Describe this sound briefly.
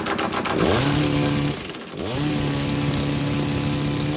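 Farmertec G660 chainsaw engine (a Stihl MS660 clone) driving a Racine railway impact wrench at high revs, the hammer rattling rapidly on a 1-inch grade 8 bolt. It starts with a brief loud burst.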